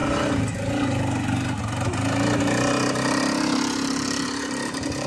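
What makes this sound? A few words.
ATV engine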